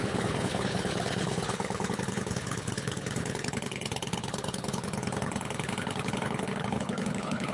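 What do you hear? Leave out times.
Motorcycle engine running close by, idling steadily.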